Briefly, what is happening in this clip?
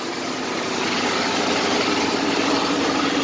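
Loud, steady mechanical whirring with a strong hiss from a workshop machine or power tool.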